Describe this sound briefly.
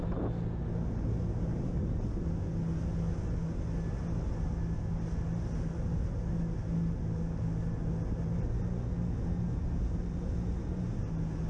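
Jet ski engine running at speed over rushing water, with wind buffeting the microphone.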